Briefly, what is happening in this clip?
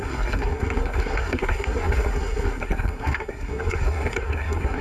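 Wind buffeting the microphone of a camera on a single-speed cyclocross bike ridden at race pace, a heavy low rumble over tyre and riding noise.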